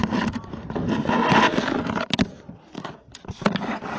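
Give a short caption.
Phone being handled with its microphone covered.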